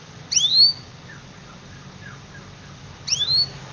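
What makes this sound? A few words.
canary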